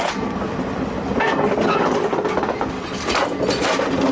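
Freight train of old boxcars rolling past close by: a steady rumble of steel wheels on rail, with irregular clanks and knocks from the wheels and couplings.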